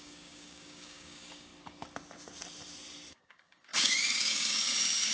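Electric food processor motor starting about three and a half seconds in and running loud with a steady high whine, chopping frozen orange and lemon pieces with sugar into pulp. Before it, a few small clicks of handling.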